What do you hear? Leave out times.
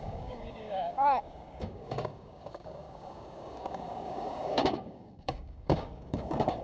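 Skateboard wheels rolling over concrete and skatepark ramps, with repeated sharp clacks of the board popping and landing.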